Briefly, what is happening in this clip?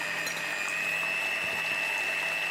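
Electric hand mixer running at speed, its beaters whipping egg whites to a foam in a glass bowl.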